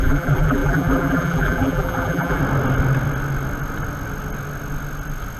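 An engine running steadily with a low even hum, easing off a little near the end.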